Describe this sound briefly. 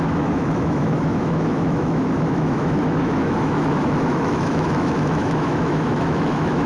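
Jet airliner cabin noise in flight: a steady, even rush of engine and airflow noise with a low hum, heard from inside the cabin.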